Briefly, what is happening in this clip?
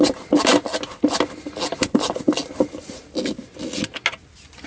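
Screwdriver turning out the screws that hold the plastic retainer over a Fisher & Paykel SmartDrive washer's spline drive: irregular clicks, creaks and scrapes of the screwdriver and screws in the plastic.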